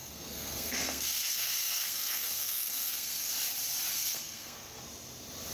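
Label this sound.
plasma cutter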